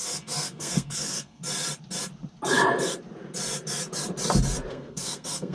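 An aerosol can of Fluid Film lubricant sprayed in a quick series of short hissing bursts, about a dozen, into the seat suspension to stop a squeak.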